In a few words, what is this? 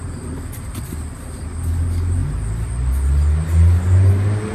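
car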